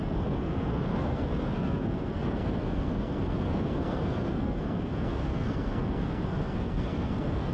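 Steady rush of airflow over the microphone of a camera mounted on a paraglider in flight, heavy in the lows and without a break.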